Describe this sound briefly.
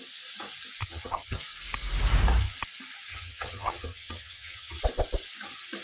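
Paneer and chickpea bhurji sizzling in a nonstick kadai while a spatula stirs and scrapes through it, with irregular taps against the pan.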